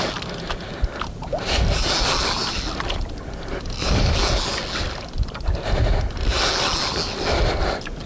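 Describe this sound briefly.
Water Killer conventional fishing reel being cranked.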